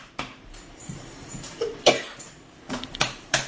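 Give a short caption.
A person coughing in short single coughs spread out over the stretch.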